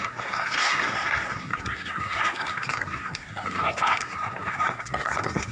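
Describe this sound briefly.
Seawater splashing and trickling around a bamboo raft as a fishing net is worked over its edge, with scattered sharp knocks. Men talk in the background.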